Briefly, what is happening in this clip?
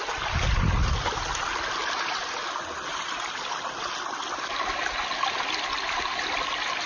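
Shallow rocky creek trickling over stones: a steady babble of running water.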